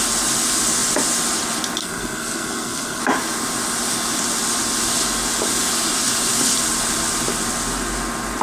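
Diced onion, leek, celery, carrot and garlic sizzling steadily in melted butter in a stainless steel pan, being sweated rather than browned. A wooden spoon stirs them and knocks against the pan a few times, most sharply about three seconds in.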